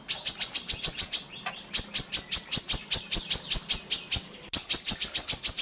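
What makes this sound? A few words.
sunbird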